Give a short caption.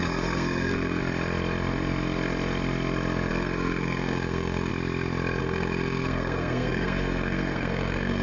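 The Villiers 9E two-stroke single-cylinder engine of a Pengor Penguin amphibious ATV running steadily while the vehicle is afloat, its pitch rising and falling a little.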